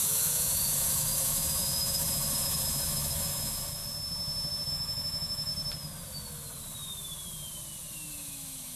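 Numatic Nuvac commercial canister vacuum cleaner with a 620-watt motor switched on with its hose sealed against a vacuum gauge for a suction test: the motor whine rises over about a second and holds steady. About five and a half seconds in it is switched off and the whine falls away as the motor runs down.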